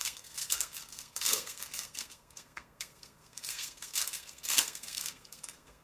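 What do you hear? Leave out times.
Clear plastic wrap and foil trading-card packs being torn open and crumpled by gloved hands, in scattered short crackling bursts with quiet gaps between.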